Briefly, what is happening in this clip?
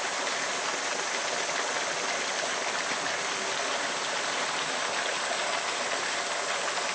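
Steady rush of running water, with a few faint clicks over it.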